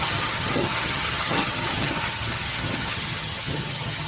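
Chopped vegetables sizzling in hot mustard oil in a steel kadhai, stirred with a spatula: a steady hiss of frying.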